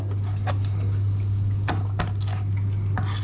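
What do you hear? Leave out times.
A kitchen knife slicing grilled meat on a plastic cutting board, with irregular sharp taps as the blade hits the board, over a steady low hum.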